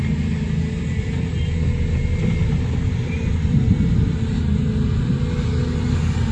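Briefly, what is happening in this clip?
Heavy diesel engines running steadily: a Volvo EC210 tracked excavator working while it loads a ten-wheel dump truck.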